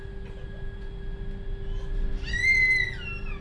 paris, noisiel, rer station
at the platform of the station, the arrival of a train - the opening of the waggon doors
Noisiel, France